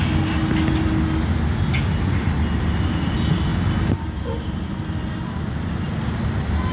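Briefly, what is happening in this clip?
Steady low rumble of outdoor background noise.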